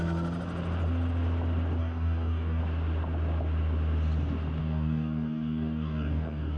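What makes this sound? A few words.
car engine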